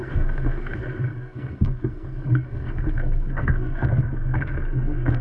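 Wind buffeting a small camera's microphone: a loud, unsteady low rumble, with a few light knocks.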